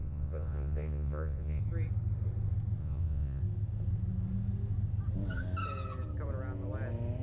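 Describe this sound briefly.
Chevrolet Camaro's engine idling with a steady low rumble, heard from inside the car.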